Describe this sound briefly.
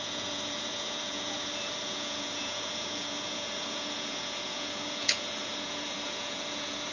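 IBM PS/2 Model 50 starting up and booting from its 3.5-inch floppy drive: a steady fan and power-supply hum.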